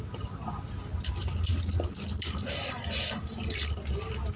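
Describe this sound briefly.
Fingers kneading boiled rice with runny dal on a steel plate, making wet, clicky squelching, with eating sounds between.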